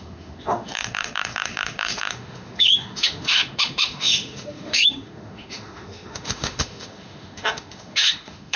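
Javan myna (jalak kebo) calling: a quick run of evenly spaced short notes, then several louder harsh calls, a brief cluster of sharp clicks about six and a half seconds in, and another series of spaced notes near the end.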